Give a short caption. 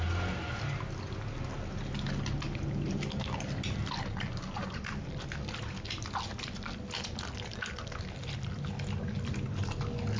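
A dog eating raw meat up close: wet chewing, licking and smacking.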